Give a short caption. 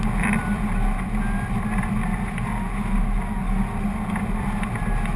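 Steady rushing and buffeting of airflow over the microphone of a hang glider in flight.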